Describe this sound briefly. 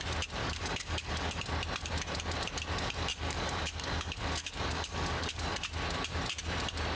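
Diesel-electric freight locomotive idling close by: a steady low engine hum under a dense, irregular clatter, with a faint steady high whine.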